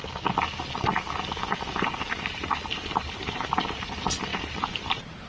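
Pot of food on a wood fire at a rolling boil, bubbling with a stream of small irregular pops. The bubbling cuts off abruptly a little before the end.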